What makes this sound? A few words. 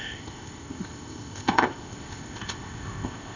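handling clicks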